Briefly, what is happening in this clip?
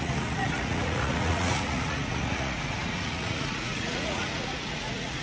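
Steady street traffic noise with faint, indistinct voices.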